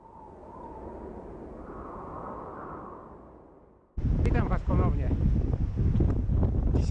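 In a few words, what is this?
wind noise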